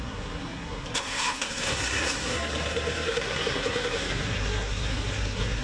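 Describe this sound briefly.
Onan marine generator engine started.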